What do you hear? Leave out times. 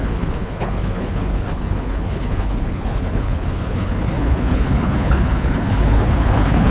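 Street traffic noise.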